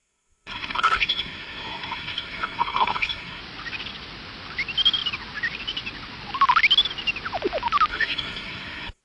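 Horseshoe bat calls made audible through a bat detector: a series of chirps that sweep up and down in pitch, some arching, with a few sharp clicks. The loudest chirp and click come about a second in.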